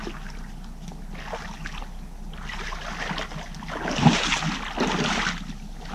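Water splashing and sloshing as a person wades through shallow water in waders, in several uneven surges with a few knocks, the loudest about three and a half seconds in.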